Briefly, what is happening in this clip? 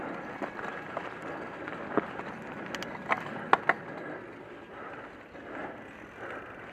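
Mountain bike rolling along a dirt forest trail: steady rolling noise.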